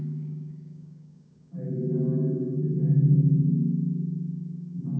ZKM Museum
children at the intrance hall of the museum and sound of the installation of Alvin Lucier I ma sitting in the room